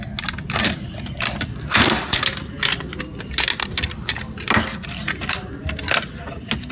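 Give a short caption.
Irregular sharp clicks and taps of hard plastic from a toy camera being handled and pressed on a stone countertop. They come in uneven clusters.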